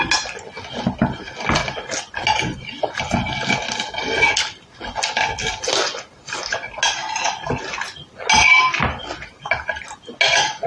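Metal fork and knife scraping and clinking against ceramic plates in irregular strokes, with two sharper, louder clinks near the end.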